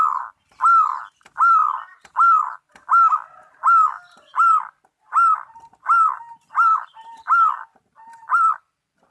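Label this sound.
zebra dove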